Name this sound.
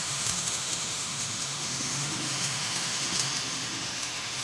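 hose spray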